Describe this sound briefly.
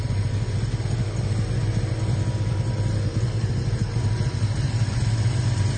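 Big-block Chevrolet V8 idling steadily.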